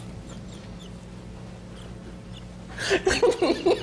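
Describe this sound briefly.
A news anchor laughing uncontrollably.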